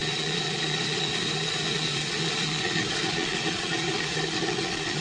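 Food processor motor running steadily, its blade spinning through basil pesto while olive oil streams in through the feed tube.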